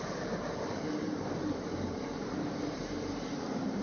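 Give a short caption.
Arriva Trains Wales diesel train approaching and passing close by at speed.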